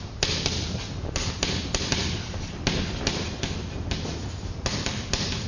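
Chalk tapping and scratching on a blackboard as words are written: a quick, irregular run of sharp taps with short scrapes between them.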